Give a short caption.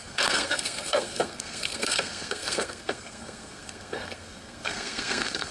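Wood campfire crackling and popping under a grill, with scattered sharp pops and clicks.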